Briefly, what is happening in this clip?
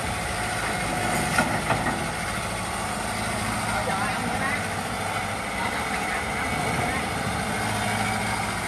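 Diesel engine of a Kobelco Yutani SK045 excavator running steadily, its pitch shifting a little as it works.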